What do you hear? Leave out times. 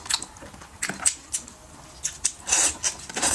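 Wet slurping and chewing of sauce-soaked food in a run of short, uneven bursts. Wooden chopsticks click against a plastic tub.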